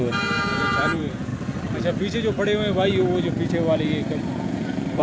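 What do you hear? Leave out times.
Men talking.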